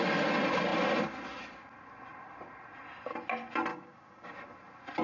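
Plastic oil drain pan dragged across a concrete floor: a rough scrape lasting about a second. It is followed by a few light clicks and knocks as a gloved hand handles the canister oil filter under the engine.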